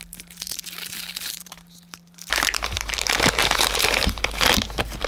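Foil blind-bag wrapper crinkling as it is handled and opened by hand, faint at first and then loud and dense about two seconds in.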